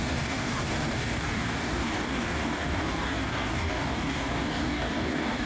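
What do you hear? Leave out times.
Red KVB light-rail train pulling away from the stop, a steady rumble with faint rising electric whines as it gets under way.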